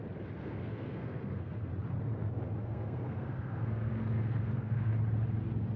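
Rumble of an erupting volcano's ash column as laid on a documentary sound track: a low, even noise that grows steadily louder, with a steady low drone tone joining about three and a half seconds in.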